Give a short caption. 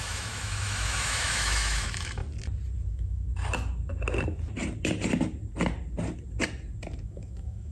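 Glass jars and their lids knocked, clinked and set down on a wooden countertop.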